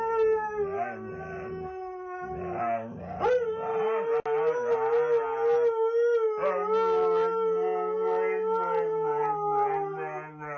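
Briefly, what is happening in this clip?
Two huskies howling together in long, held howls, a higher and a lower voice overlapping.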